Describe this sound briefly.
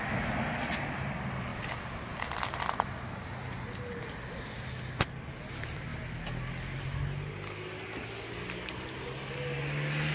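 Road traffic.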